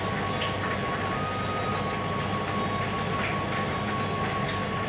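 A steady machine-like noise with a constant high whine, and a few faint clicks.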